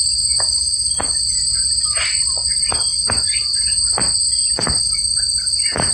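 Insects droning steadily in two high-pitched tones, with irregular sharp clicks scattered through; two clicks in the second half are the loudest.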